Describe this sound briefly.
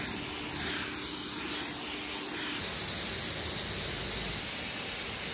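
Pressure-washer jet spraying water against an RV's fibreglass body and windows: a steady, loud hiss that starts suddenly and changes character abruptly several times as the jet moves between surfaces. A steady low hum sounds under it in places.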